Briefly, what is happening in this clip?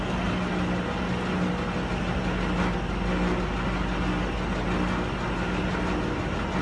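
Scrap copper wire granulator running while scrap wire is fed into its crusher: a loud, steady machine hum over dense mechanical noise, with a few sharp knocks here and there.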